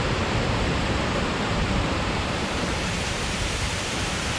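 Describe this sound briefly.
Heavy rain pouring steadily.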